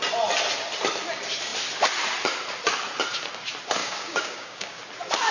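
Badminton rackets striking a shuttlecock in a fast doubles rally: a string of sharp cracks, about eight of them, spaced half a second to a second apart.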